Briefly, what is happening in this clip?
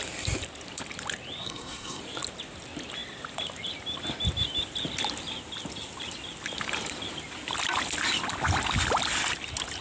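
A hand groping and splashing in shallow muddy water.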